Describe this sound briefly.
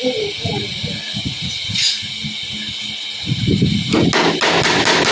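Claw hammer driving nails through laminated particle board.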